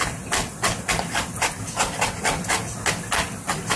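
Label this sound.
knife chopping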